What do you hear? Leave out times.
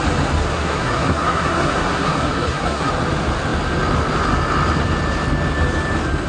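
Motorcycle cruising at speed: a heavy, steady rush of wind over the microphone with the engine's even drone underneath.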